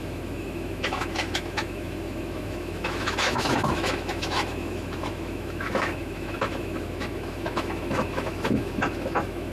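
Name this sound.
hum and clicks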